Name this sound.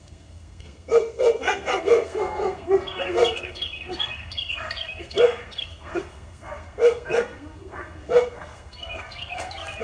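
dog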